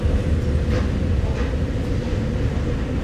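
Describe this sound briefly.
A train passing.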